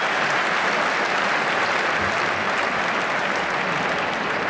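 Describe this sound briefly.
Large arena audience applauding steadily.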